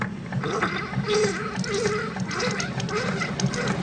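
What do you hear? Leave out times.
Keurig 2.0 single-cup coffee maker brewing: a steady low hum with a hiss as a thin stream of coffee pours into a mug.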